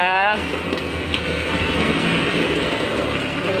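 Water running steadily from an outdoor wall tap and splashing into a plastic crate of toys being washed.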